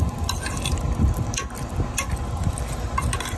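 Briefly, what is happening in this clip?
A metal spoon stirring diced raw tuna poke in a glass dish: wet squishing as the chunks are turned in the sauce, with sharp clinks of the spoon against the glass at irregular moments.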